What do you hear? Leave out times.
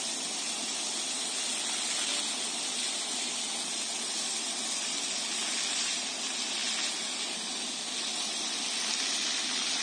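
Water jets of a pavement-level fountain splashing onto wet paving stones.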